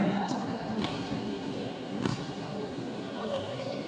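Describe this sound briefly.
Volleyball rally in a large indoor hall.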